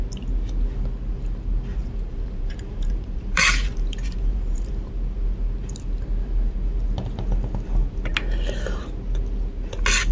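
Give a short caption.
Close-miked mouth sounds of chewing soft rice, fried egg and tomato.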